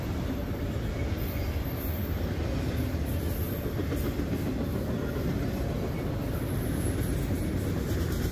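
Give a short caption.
Loaded autorack freight cars of a BNSF train rolling past on the rails, a steady rumble of wheels on track.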